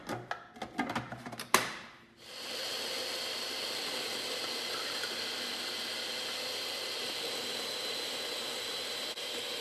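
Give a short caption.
Electric food processor chopping red chilli peppers, onions and garlic. First a few plastic clicks as the lid is fitted.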